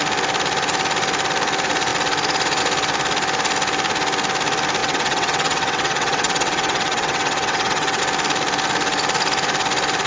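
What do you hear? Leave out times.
Steady mechanical running hum with hiss and a constant mid-pitched tone, unchanging.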